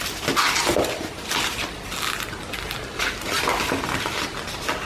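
Paper pages and envelopes of a chunky handmade junk journal rustling and crinkling as they are handled and turned, with irregular light taps and clicks.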